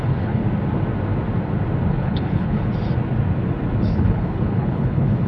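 Steady low road and engine rumble inside the cabin of a moving car.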